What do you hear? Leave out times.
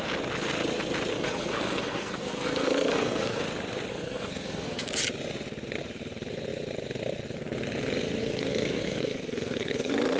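Off-road dirt bike engine running beneath the rider, rising and falling with the throttle as it climbs a rough grassy forest trail.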